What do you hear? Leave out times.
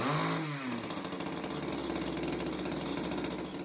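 Small two-stroke engine from a Homelite ST-275 string trimmer, mounted in an RC boat and run out of the water with the propeller spinning.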